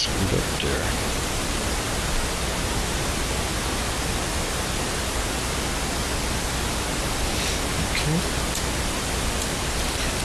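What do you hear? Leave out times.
Steady recording hiss with a low hum underneath, with a few faint short sounds breaking through now and then.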